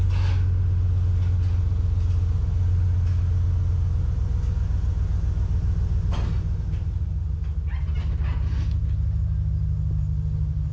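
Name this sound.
truck engine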